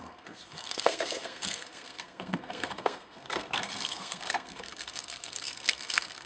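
Clear plastic accessory bags crinkling and a thin cardboard box rustling as they are handled, with many small sharp crackles and clicks.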